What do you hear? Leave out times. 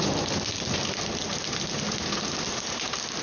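Heavy rain pouring steadily, a dense hiss with many fine drop ticks.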